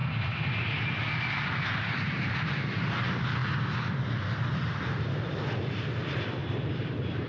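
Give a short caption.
Large jet airliner's engines approaching and passing close by.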